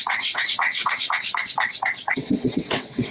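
Pump bottle of Pixi setting spray misted onto the face in quick spritzes, about six short hisses a second. About two seconds in, the spritzing gives way to a lower, fluttering rush of air as the face is fanned with a piece of cardboard to dry the mist.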